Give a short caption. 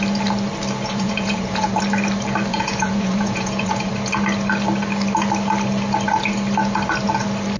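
Thin stream of water running from a bathroom tap into a sink, with many small drips and splashes as a cat drinks from the stream, over a low steady hum.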